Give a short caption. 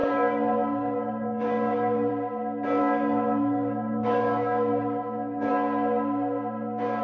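The Gloriosa of Bremen Cathedral, a 3.7-tonne bronze church bell cast in 1433 with strike note B (h°), swung and ringing alone.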